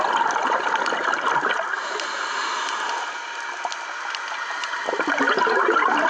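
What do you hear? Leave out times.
Scuba diver's exhaled breath bubbling out of a regulator, heard underwater.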